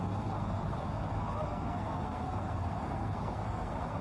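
Steady city-park ambience: a constant hum of traffic with faint distant voices.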